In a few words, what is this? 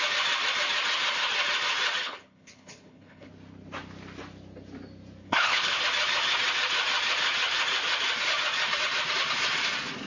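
scooter starter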